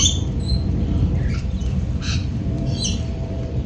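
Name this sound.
lorikeet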